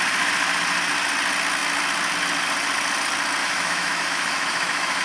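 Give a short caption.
Nuffield 460 tractor's BMC diesel engine running steadily at low revs under light load.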